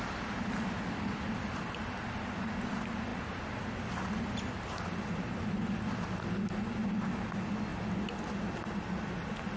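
A vehicle running: a steady low rumble that swells and eases slightly, with a few faint scattered clicks.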